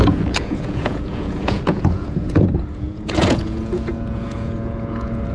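Knocks and clatters as a largemouth bass is handled in a landing net on a plastic fishing kayak, the fish flopping and the net and gear bumping the hull; the loudest knocks come about two and a half and three and a half seconds in. A steady low hum runs underneath.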